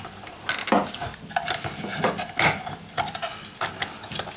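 Small metal parts clicking and clinking against each other and the Bakelite housing of an antenna rotor control box as fingers work them loose inside it. A few separate sharp clicks, the loudest about two and a half seconds in.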